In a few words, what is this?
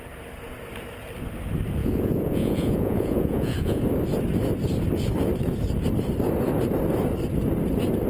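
wind noise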